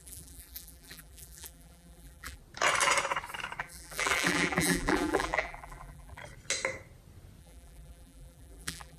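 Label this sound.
slime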